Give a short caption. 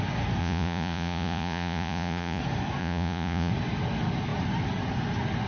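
Vehicle engine and road noise heard from inside the cabin as it moves slowly: a steady low rumble.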